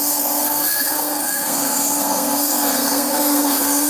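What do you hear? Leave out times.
Benchtop table saw starting up with a whine, running and cutting a wooden board, its note changing a few times.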